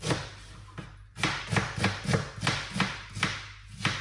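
Knife chopping a red onion on a cutting board: one chop early on, then a quick run of about ten chops, roughly three a second, starting about one and a half seconds in.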